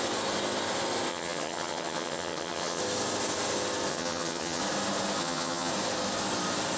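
Wood-Mizer LT70 bandsaw mill sawing through a walnut cant: a steady, even run of band noise with the mill's diesel engine under it. The band is getting a little dull and starting to scrub.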